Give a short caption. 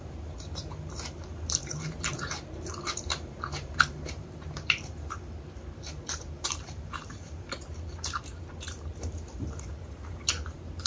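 Close-miked chewing and crunching of crispy battered fried chicken: a run of crunchy bites and chews.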